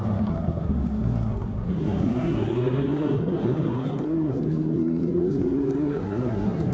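Car engine accelerating through the gears: the pitch climbs, then drops back at each of three upshifts.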